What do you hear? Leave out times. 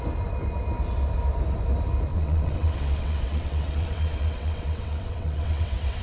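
EMD SD60E diesel-electric locomotive, with a 16-cylinder EMD 710 two-stroke diesel, running light across a deck girder bridge. Its deep engine and wheel rumble fades steadily as it moves away, over a thin steady squeal of wheels against the rail.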